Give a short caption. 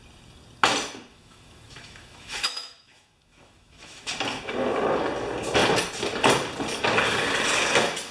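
Clattering and rolling of a steel scissor lift cart and a push mower on a concrete floor as the cart is lowered, the mower taken off and the cart wheeled away.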